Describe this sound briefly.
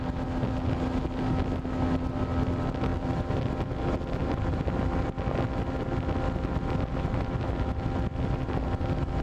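Outboard motor of a 19-foot Carolina Skiff running at speed, with a steady rush of wind and water underneath.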